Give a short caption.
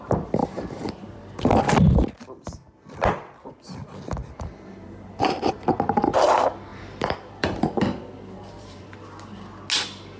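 Handling noise as a phone camera is picked up, moved and set down on a wooden table: scattered knocks and bumps.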